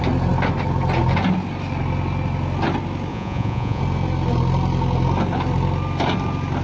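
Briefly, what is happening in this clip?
JCB 3DX backhoe loader's diesel engine running steadily under hydraulic load as the backhoe digs soil, with a few sharp knocks from the bucket and arm.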